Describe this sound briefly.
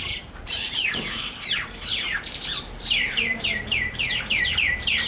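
Common mynas calling while they fight: rapid runs of short, falling calls in bouts, with brief lulls between them.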